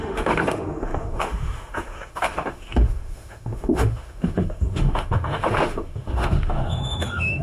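Footsteps on concrete and wooden deck boards, with knocks and rattles from an upright vacuum being wheeled and carried while switched off; the loudest is a single thump about two and a half seconds in. A brief high squeal sounds near the end.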